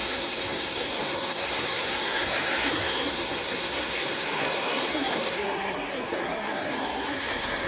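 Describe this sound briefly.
Airbus A320's jet engines on final approach.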